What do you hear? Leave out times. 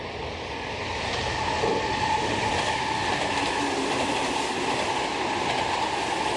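Rapid electric commuter trains running through a station on the passing tracks without stopping: wheels clattering over rail joints and points under a steady high tone.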